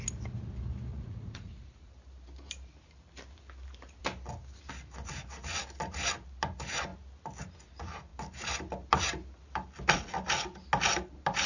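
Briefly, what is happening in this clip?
Hickory hammer handle clamped in a vise being filed by hand.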